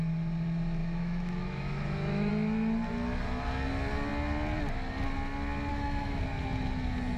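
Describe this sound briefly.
BMW S1000R's inline-four engine under way on track, its note swinging with the throttle.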